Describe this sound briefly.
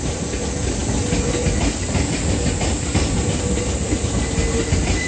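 Electric commuter trains running past, wheels clicking over the rail joints.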